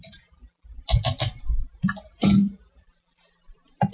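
Computer keyboard typing in short bursts of a few keystrokes each, with pauses between the bursts.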